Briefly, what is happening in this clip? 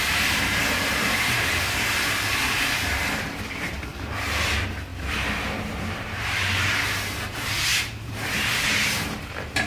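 A rubber-gloved hand wiping and scrubbing a toilet seat wet with disinfectant spray.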